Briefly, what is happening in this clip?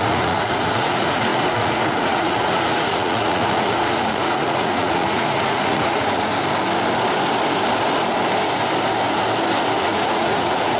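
Aircraft engines running steadily close by: a constant loud rush with a steady high-pitched whine over it, not rising or falling.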